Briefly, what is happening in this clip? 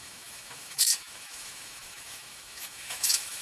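Small metal parts and hand tools being handled at a milling-machine vise, with the mill not cutting.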